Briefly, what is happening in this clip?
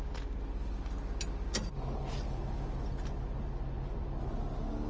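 Truck diesel engine and loader-crane hydraulics running steadily.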